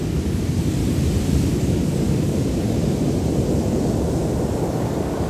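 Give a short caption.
Ocean surf breaking on a sandy beach.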